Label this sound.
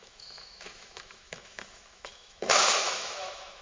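cricket bat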